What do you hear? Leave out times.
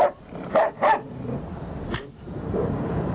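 Short, sharp animal calls over a steady background noise.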